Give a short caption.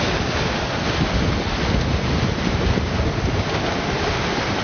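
Heavy wind-driven rain and strong straight-line winds in the core of a high-precipitation supercell, buffeting the microphone.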